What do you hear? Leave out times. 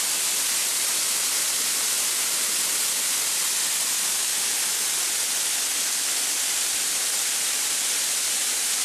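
Waterfall.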